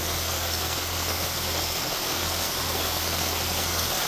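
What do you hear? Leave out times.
Steady rain falling on a lake, an even hiss, with a low steady rumble underneath.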